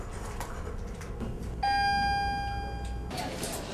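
Elevator chime: a single bright ding about two seconds in, ringing and fading for about a second and a half before it cuts off abruptly.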